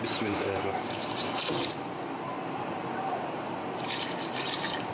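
Water poured from a glass into a cooking pot over chopped onions, tomatoes and spiced raw beef, a steady splashing fill.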